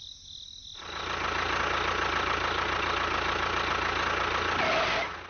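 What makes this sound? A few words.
toy tractor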